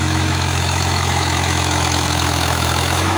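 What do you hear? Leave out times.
Swaraj 855 tractor's three-cylinder diesel engine running under load while it drives a rotavator through a flooded paddy to puddle it. The engine note dips and recovers several times, with a steady rushing noise above it.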